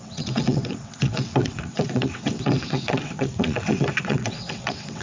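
Hand screwdriver and screws at work on a lock mounting plate: many small, irregular clicks and taps as the driver turns and the screw is fiddled into place.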